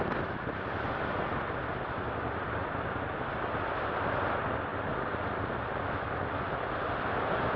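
Steady rush of airstream and radial-engine noise at the open jump door of a C-47 in flight.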